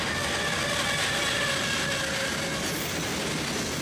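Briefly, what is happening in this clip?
CSX mixed manifest freight train rolling past at close range: covered hoppers and flatcars give a steady rumble with the clickety-clack of wheels over the rails.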